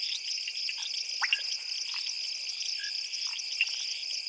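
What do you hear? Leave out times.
Night chorus at a waterhole: a dense, unbroken high trilling of insects, with many short frog calls and clicks dotted irregularly through it.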